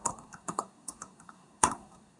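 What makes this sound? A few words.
keyboard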